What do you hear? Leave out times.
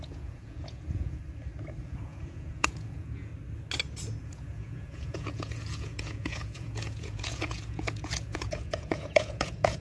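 Metal spoon tapping and scraping against a plastic bowl while stirring chili flakes and sauce into a paste.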